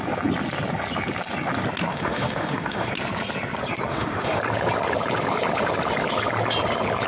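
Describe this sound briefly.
Chicken curry boiling hard in a metal kadai over a wood fire.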